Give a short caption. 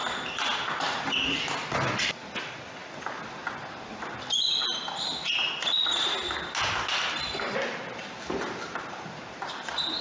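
Table tennis rallies: the ball clicking in quick exchanges off bats and table, with short high squeaks of players' shoes on the court floor.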